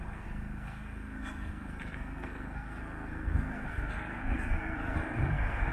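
A vehicle approaching on the road, its engine and tyre noise growing steadily louder over the last few seconds, with faint footsteps of someone walking.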